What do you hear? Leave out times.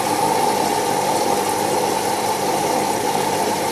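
Beko WM6120W washing machine spinning its drum.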